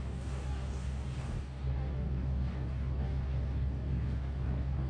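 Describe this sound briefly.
Sailboat's auxiliary engine running steadily under way, a low even drone, with wind and water hiss over it.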